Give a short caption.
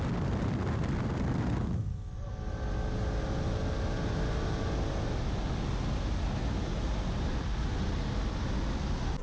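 Engine of a naturally aspirated car with a Ford 10R80 ten-speed automatic pulling at full throttle, heard from inside the car.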